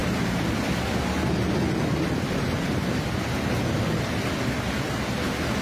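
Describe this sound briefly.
A dense barrage of aerial firework shells bursting.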